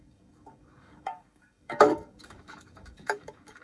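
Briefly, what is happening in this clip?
Zebra finch pecking seeds from a ceramic dish: irregular small ticks.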